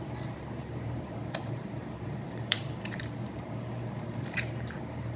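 An egg being cracked by hand and emptied onto raw chicken pieces on a plate: a few light clicks, the sharpest about two and a half seconds in, over a steady low hum.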